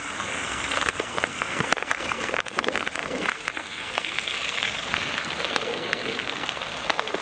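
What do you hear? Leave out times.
Salmon fillets sizzling in butter on a hot propane skottle pan: a steady hiss with many small crackles and pops.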